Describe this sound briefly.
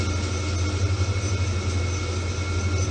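Toshiba traction lift car travelling, heard from inside the car: a steady low hum.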